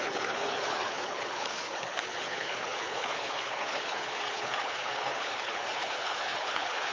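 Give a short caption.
O gauge model trains running on the layout's track: steady, even running noise of wheels on the rails, with no pause or change.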